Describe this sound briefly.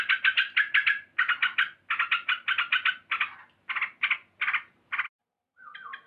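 Female yellow-vented bulbul (trucukan) giving a fast, unbroken chatter of calls, the agitated call of a female that draws a male.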